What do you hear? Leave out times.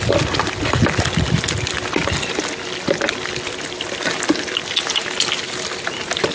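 Small fish flopping on wet mud, making irregular wet slaps and clicks, with hands squelching through the mud.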